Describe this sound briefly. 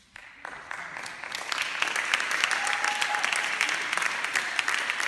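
Audience applauding.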